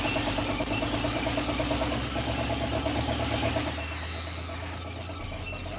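A steady mechanical drone with a fast, even pulsing over a constant low hum. About three and a half seconds in it drops in level and thins out, leaving mostly the low hum.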